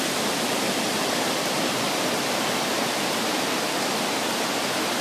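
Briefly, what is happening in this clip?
Heavy storm surf breaking along the shore, heard as a steady rushing wash with no single crash standing out.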